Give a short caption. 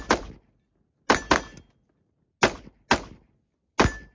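Unsuppressed short-barrelled AR-style rifle firing about ten shots.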